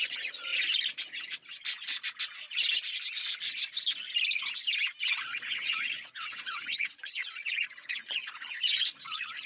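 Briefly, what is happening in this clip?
A group of budgerigars chattering and chirping continuously, a dense mix of overlapping high chirps and squawks.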